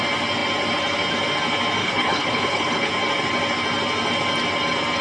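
Manual metal-turning lathe running steadily, its gear train giving a steady whine of several held tones, while the end of a spinning steel bar is centre-drilled.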